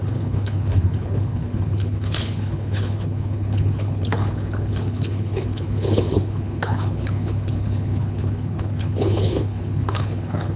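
Close-up eating sounds: chewing, with wet mouth clicks and smacks from eating saucy crab, and two louder slurps from a spoon about five and a half and nine seconds in. A steady low hum runs underneath.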